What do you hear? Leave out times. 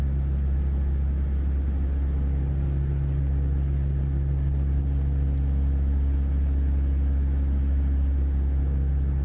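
Cabin drone of a Tecnam P2006T in cruise flight: its twin Rotax 912 four-cylinder engines and propellers running steadily and loudly, heard from inside the cabin.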